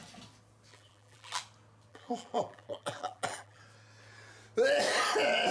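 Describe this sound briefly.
Lid of a charcoal kettle grill lifted and hung on the kettle's side, with a few short metal clinks.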